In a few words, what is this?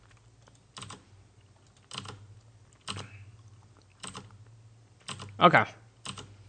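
computer keyboard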